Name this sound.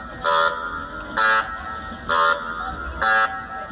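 horn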